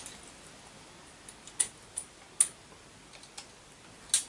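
A few small, sharp clicks and taps of metal suspension parts, a ball joint and its screw, being handled and fitted by hand. Several clicks come between about one and a half and three seconds in, and a louder one near the end.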